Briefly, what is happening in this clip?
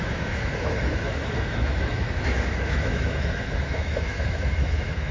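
Freight train of intermodal container wagons rolling past: a steady low rumble of wheels on rail with a high ringing note over it.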